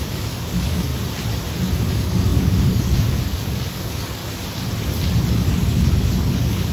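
Steady hiss of heavy rain, with a low rumble that swells and fades every second or two.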